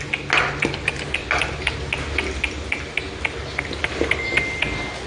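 Belgian Malinois puppy eating kibble from a bowl: a run of irregular sharp crunching clicks, about four or five a second.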